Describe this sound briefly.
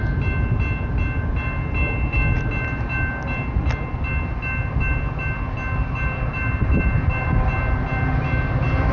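A Metra commuter train approaches: a level-crossing bell rings steadily.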